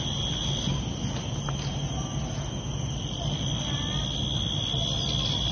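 Insects droning in a steady high-pitched whine, several tones held without a break, with a few faint bird chirps.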